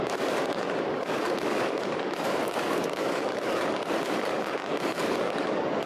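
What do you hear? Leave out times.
Fireworks display.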